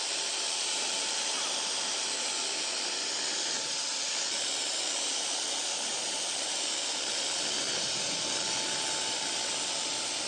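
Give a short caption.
Wagner paint sprayer running, a steady loud rushing hiss of its turbine air as it sprays paint, with a faint steady whine underneath.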